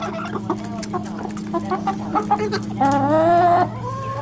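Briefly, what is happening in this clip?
Backyard hens clucking as they crowd a hand full of mealworms.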